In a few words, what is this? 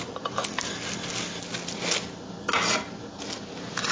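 kitchen utensils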